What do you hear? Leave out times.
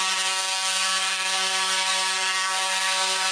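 T-Motor U13 (100kV) brushless motor driving a 29-inch carbon-fibre three-blade propeller at full throttle: a loud, steady drone with a strong low hum and many overtones, over a constant rush of air from the propeller.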